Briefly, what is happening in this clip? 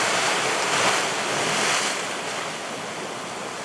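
Sea waves breaking on rocks and washing back through them.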